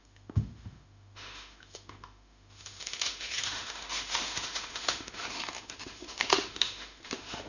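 Thin clear plastic tiramisu tray crinkling and crackling with sharp clicks as it is handled and its lid pressed back on, after a dull thump early on.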